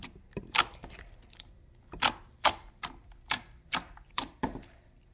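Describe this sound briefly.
Glossy homemade slime being poked and squeezed close to the microphone.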